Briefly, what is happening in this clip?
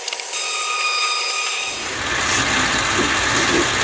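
Lockformer roll-forming machine running with a sheet of duct metal feeding through its five stations of rollers. The metal scrapes and rubs as it passes through the rolls, which fold a Pittsburgh lock along its edge, over a steady machine whine.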